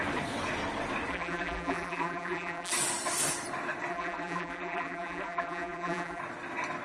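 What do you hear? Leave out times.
Moldovanka quarry stone-cutting machine running.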